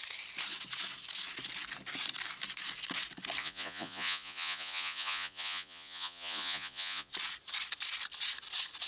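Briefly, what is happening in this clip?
Hand sanding a freshly CNC-machined hardwood wheel with a small abrasive pad.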